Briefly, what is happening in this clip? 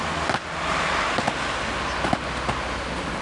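A freerunner's feet striking and landing on rubber playground flooring.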